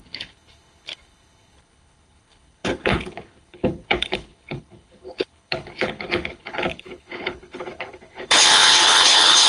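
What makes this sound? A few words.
angle grinder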